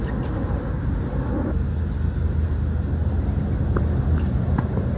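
A tennis ball struck hard by a racket right at the start, then a few fainter sharp knocks of ball hits or bounces about four seconds in, over a steady low rumble.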